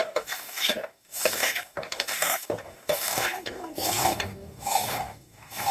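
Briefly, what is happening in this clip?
Hand-milking a water buffalo.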